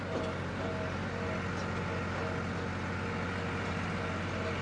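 John Deere tractor engine running steadily while towing a fertilizer spreader across the field, a constant low drone with a faint whine above it.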